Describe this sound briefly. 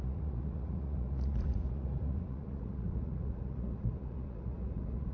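Car cabin noise while driving through city traffic: a steady low rumble of engine and tyres on the road.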